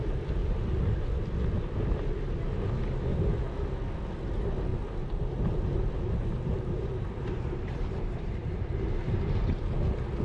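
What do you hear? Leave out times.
Steady low rumble of wind buffeting the microphone of a camera riding along on a bike.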